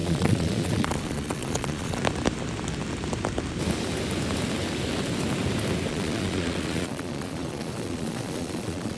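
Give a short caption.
Heavy rain falling steadily.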